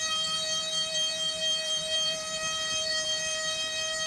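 DATRON high-speed milling spindle running at 38,000 RPM with a chip-breaking roughing end mill cutting full depth through a metal block in a dynamic, small-step-over cut. It gives a steady high-pitched whine with a row of overtones above it.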